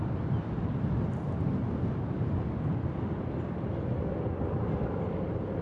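Twin CFM56-7B turbofan engines of a Boeing 737-800 airliner passing low overhead: a steady, deep rumble.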